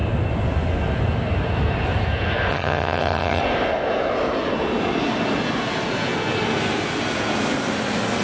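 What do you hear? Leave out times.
Boeing 737-800's CFM56-7B jet engines at takeoff thrust: a steady, broad rumble during the takeoff roll.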